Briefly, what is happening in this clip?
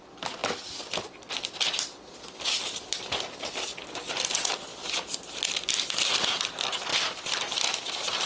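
Cardboard packaging and paper wrapping being handled and unwrapped: paper crinkling and rustling in several spells, with cardboard tapping and knocking in between.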